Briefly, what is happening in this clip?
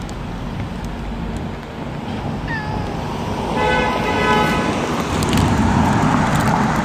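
Tuxedo cat meowing.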